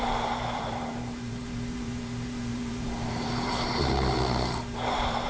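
A man with sleep apnea snoring in his sleep: one heavy snore right at the start and another about three and a half seconds in, with noisy deep breaths around them. A steady low hum runs underneath.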